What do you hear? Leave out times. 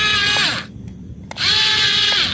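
Small electric gear motors of a Yigong RC toy excavator whining as it moves.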